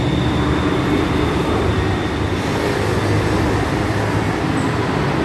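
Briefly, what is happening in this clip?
BTS Skytrain train running at an elevated station.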